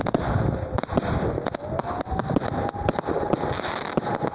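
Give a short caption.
A firework battery (cake) firing: many sharp bangs in quick succession as shells launch and burst.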